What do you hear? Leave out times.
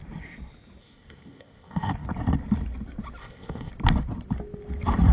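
Underwater recording.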